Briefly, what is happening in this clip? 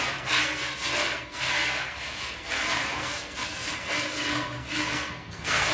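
Repeated rubbing and scraping strokes on a glazed ceramic tile as a marker line is drawn along a metal straightedge laid across it.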